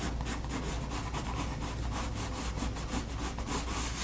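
Pencil shading on drawing paper: faint, quick back-and-forth strokes, about five a second, laying in a dark tone.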